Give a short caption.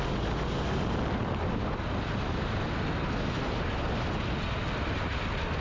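Go-kart engine running at speed on a track, mixed with heavy wind buffeting on the microphone; the sound is loud and steady throughout.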